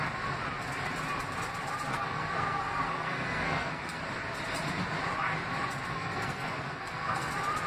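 R160B subway car running on the rails, heard from inside the car: a steady rumble of wheels and car body, with a faint wavering whine over it.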